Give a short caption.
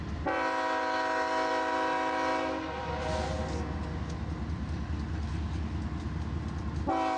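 Air horn of an approaching BNSF GE Evolution-series diesel locomotive, a Nathan K5LA per the uploader, sounding a long run of chords over the low rumble of the lead units' engines.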